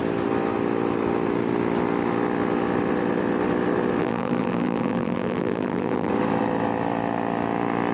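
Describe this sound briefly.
Sport motorcycles running steadily on the move: a Yamaha R15 V3 in fourth gear at about 80 km/h, alongside a KTM RC 200 and a TVS Apache RR 310 on Akrapovic exhausts.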